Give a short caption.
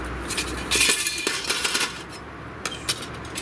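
Small metal camp cookware and stove parts being handled on a metal camp table.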